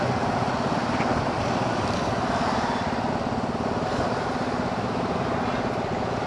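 TVS Apache 160's single-cylinder engine running at low speed while crawling in slow traffic: a steady, even drone with road noise.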